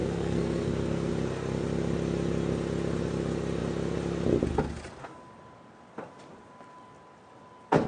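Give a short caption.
3.6-litre Pentastar V6 of a Jeep Wrangler running through an aFe MACHForce HiTuck 2.5-inch stainless cat-back exhaust: revved in several short blips.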